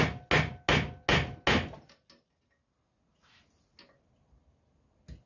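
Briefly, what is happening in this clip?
Hammer striking a small flat blade held against the metal crimp tabs on a Ford Focus ABS pump motor casing clamped in a bench vise, knocking the tabs back.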